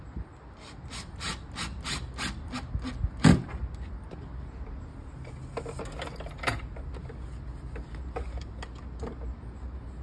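Clicks and taps of small hardware and tools being handled, about three a second for a couple of seconds and ending in one loud knock, then a few scattered clicks.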